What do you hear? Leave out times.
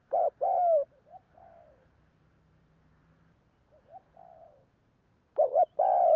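Spotted dove cooing.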